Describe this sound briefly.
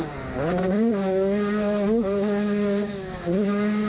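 An 85cc two-stroke motocross bike's engine, heard from the rider's helmet, revving hard and rising in pitch through the gears.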